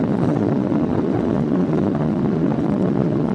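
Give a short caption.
Cabin noise of a Boeing 737-700 rolling on the runway.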